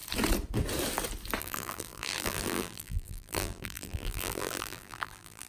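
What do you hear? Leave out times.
Hands squeezing, folding and stretching a large lump of glossy slime mixed with foam beads, giving dense, irregular sticky crackles and clicks, with a few quieter pauses.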